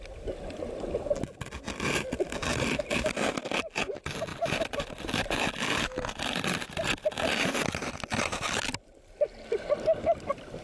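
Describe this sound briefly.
Underwater sound through a GoPro's waterproof housing: muffled water noise with many knocks and scrapes as an octopus grips and handles the camera with its arms and suckers.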